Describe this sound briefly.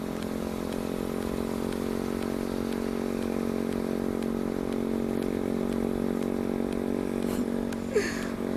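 Yamaha R15 V2's single-cylinder four-stroke engine running steadily at cruising speed, heard from on the bike.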